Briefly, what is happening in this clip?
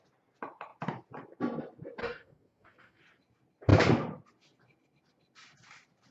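Hands and a tissue rubbing at the rim of a porcelain bowl, making short, irregular scraping and rustling strokes.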